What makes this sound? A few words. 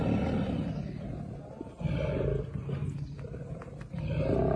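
tiger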